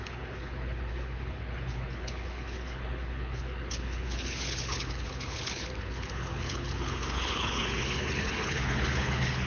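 A road vehicle passing, its noise swelling through the second half, over a steady low rumble.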